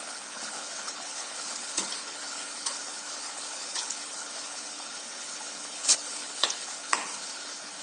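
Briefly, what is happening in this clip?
Namak pare, pieces of maida dough, deep-frying in hot oil in a steel pan: a steady sizzle. A perforated metal skimmer stirring them clinks against the pan several times.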